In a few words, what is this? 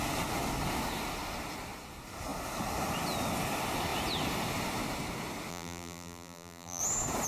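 waves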